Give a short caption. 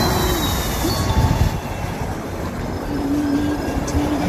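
Road and drive noise heard inside a moving car, a steady rumble.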